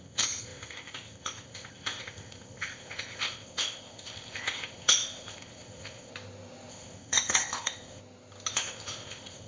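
Ice cubes dropped from a small bowl into a tall drinking glass, clinking against the glass and each other in a string of sharp knocks, densest about three quarters of the way in.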